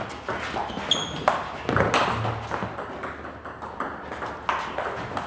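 Table tennis ball clicking irregularly off the table top and the rubber-faced bats during a rally.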